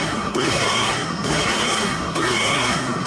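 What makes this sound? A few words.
food processor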